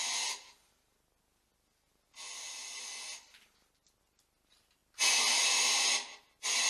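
A ghost-hunting spirit box playing short bursts of static-like hiss: four bursts of about a second each, with quiet gaps between them, the last two loudest.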